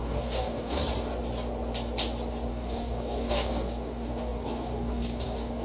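A ferret playing with a small plastic ball on a hardwood floor: a few scattered light taps and scuffs of its claws and the ball on the boards, over a steady low room hum.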